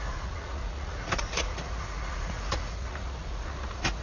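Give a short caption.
Several sharp metal taps, irregularly spaced, as a hammer strikes a pin punch held in a bench vise. The punch is driving the burnt motor's stuck shaft end out of its small gear and bearing. A faint steady low hum runs underneath.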